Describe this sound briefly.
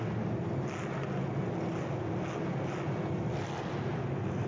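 Several demolition derby cars' engines running and revving loud at once.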